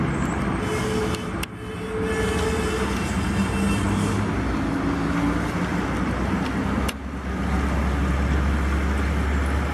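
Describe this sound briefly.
Diesel semi-trucks passing on a highway with a steady low engine rumble.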